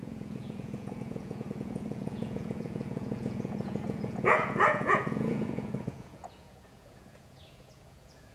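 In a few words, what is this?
vehicle engine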